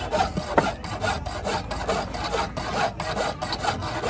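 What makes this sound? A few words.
file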